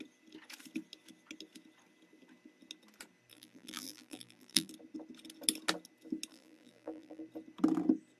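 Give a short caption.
Irregular light clicks, taps and rattles of small metal parts being handled as copper exhaust pipes with brass nut fittings are fitted onto a miniature V-twin model engine. The engine is not running.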